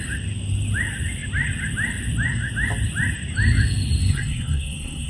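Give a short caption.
Evening outdoor ambience with a steady high-pitched insect drone. Over it, some animal gives rapid runs of short, falling chirps again and again, with a low rumble now and then.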